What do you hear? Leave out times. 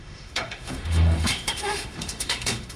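Irregular metallic clanks, clinks and knocks as a push reel lawn mower is handled and turned around on a glass-topped table, its metal frame and wheels knocking against the glass.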